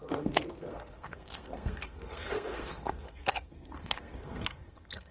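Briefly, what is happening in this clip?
Close-miked chewing of spicy pork curry with rice: irregular wet smacks and crunchy bites from the mouth.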